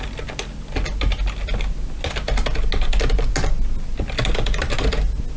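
Typing on a computer keyboard: a quiet run of quick key clicks as code is entered.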